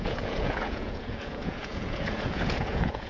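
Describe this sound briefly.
Wind buffeting the camera's microphone on a mountain bike riding fast down a dirt trail, with tyre rumble and frequent small knocks and rattles from the bike over bumps.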